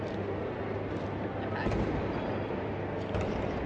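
Busy café background: a steady hum and hubbub of indistinct voices, with a few faint clicks.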